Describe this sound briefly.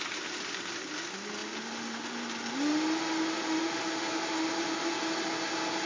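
Vitamix blender running at full tilt, blending ice with strawberry daiquiri mix into a slush.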